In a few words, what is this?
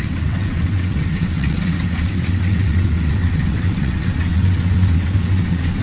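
combine harvester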